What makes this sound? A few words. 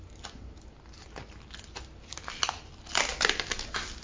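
tape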